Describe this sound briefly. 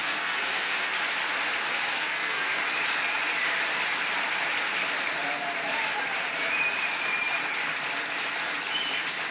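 A large audience applauding steadily.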